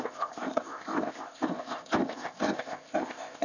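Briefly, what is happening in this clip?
Wet, rapid irregular patter and slapping of small live fish flapping in a mesh net and against a plastic drum as they are emptied into it.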